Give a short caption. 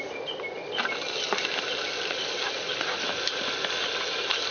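Sliced meat sizzling in a small grill pan on a gas cartridge stove, with metal tongs clicking against the pan.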